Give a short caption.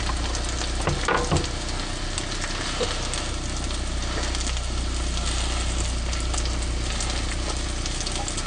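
Leftover mashed potatoes frying in a pan.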